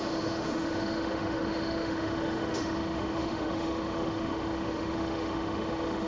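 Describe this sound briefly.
Diesel railcar idling at a standstill, a steady engine hum with one strong low tone.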